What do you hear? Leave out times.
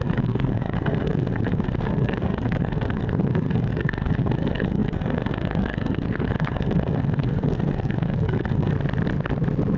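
Mountain bike riding fast down a forest dirt trail: tyre rumble and wind rushing over the bike-mounted microphone make a steady noise.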